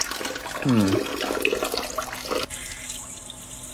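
A stream of urine splashing into the water of a toilet bowl. About two-thirds of the way through it changes abruptly to a thinner, hissier trickle. A short falling tone sounds about a second in.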